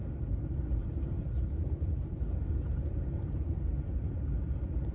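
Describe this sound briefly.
Steady low rumble of an Öresundståg electric train running at speed, heard from inside the carriage.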